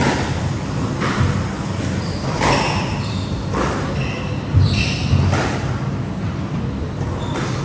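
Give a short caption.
Squash rally.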